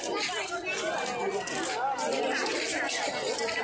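Chatter of a crowd: many people talking at once, no single voice clear.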